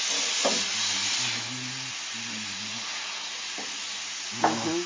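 Steady hiss of air blowing from a GEP-2 hot-air plastic welding gun fed by a compressor, heating a polyethylene weld bead; the hiss is louder for the first second and a half, then steady and quieter. A short knock about four and a half seconds in.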